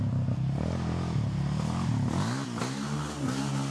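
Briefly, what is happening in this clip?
Quad-bike (ATV) engine revving hard as it ploughs through a mud hole, its pitch rising and falling several times, with muddy water spraying up from the wheels.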